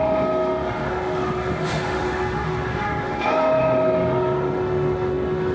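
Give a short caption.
Russian Orthodox cathedral bells ringing.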